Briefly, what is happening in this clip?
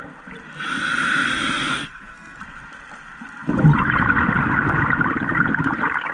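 Scuba diver breathing through a regulator underwater.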